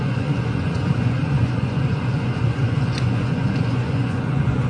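A steady low rumble with no clear tone, which cuts off abruptly near the end.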